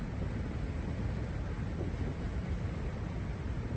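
Wind and road noise in a moving car: a loud, steady rush without pitch, heaviest in the low end.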